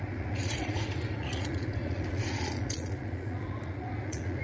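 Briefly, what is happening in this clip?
Light metallic clinks of metal measuring spoons against a ceramic bowl while sauces are measured out.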